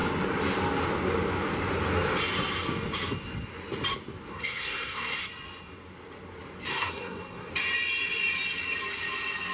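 Loaded iron-ore gondola wagons rolling past close by, their steel wheels rumbling on the rails and squealing high-pitched on and off. The squeal turns steady and loudest over the last two seconds.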